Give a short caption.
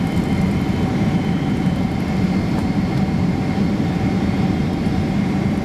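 Cabin noise inside a Boeing 767-300 airliner on final approach: a steady roar of the engines and airflow, with several steady whining tones from the engines over it.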